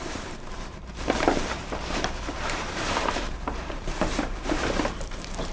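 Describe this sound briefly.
Paper gift bag and tissue paper rustling and crinkling as it is picked up, opened and rummaged through, in uneven spells.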